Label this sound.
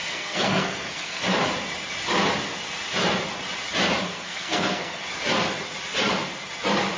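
freight train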